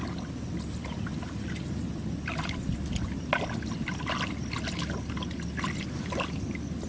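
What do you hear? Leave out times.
Hands sloshing and splashing in shallow muddy water, a scatter of short wet splashes, over a steady low rumble of wind on the microphone.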